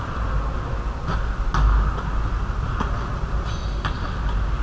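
A basketball knocking against hard surfaces in an echoing gym: three sharp hits, the loudest a little under two seconds in, over a steady low hum of the hall. A brief faint sneaker squeak comes near four seconds.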